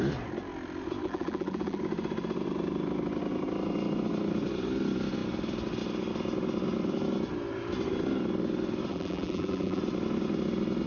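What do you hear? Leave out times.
Single-cylinder two-stroke Honda CR250R dirt-bike engine with an aftermarket pipe, ridden on a trail, its pitch climbing and dropping over and over as the throttle is opened and closed, with a few short drops in level.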